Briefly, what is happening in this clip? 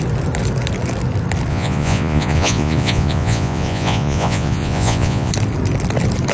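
Walking outdoors: scattered clicks and rustles from footsteps and the handheld phone, over a steady low traffic rumble.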